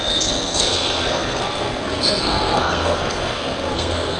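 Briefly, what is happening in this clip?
Rubber soles squeaking on a hardwood gym floor: short, high squeaks scattered through, over the echoing murmur of voices in a large sports hall.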